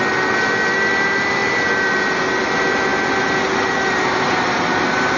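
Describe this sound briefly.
Portable crankshaft grinding machine running on a main journal of a marine diesel crankshaft, grinding it undersize: a steady whine with two high tones that waver slightly in pitch, over a loud even rushing noise.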